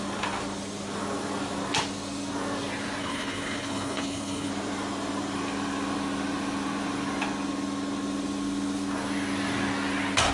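Canister vacuum cleaner running with a steady hum as its floor nozzle is pushed over a rug. A few sharp knocks cut through, the loudest near the end.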